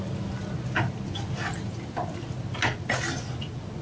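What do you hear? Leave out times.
Wooden spatula stirring boiled pasta into tomato sauce in a pan: faint, irregular scrapes and taps of the spatula against the pan, over a low steady hum.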